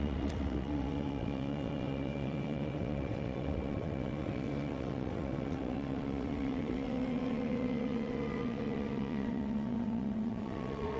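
Mercedes-Benz O-500 coach's diesel engine running as the bus drives, a steady rumble with several whining tones that slowly fall in pitch.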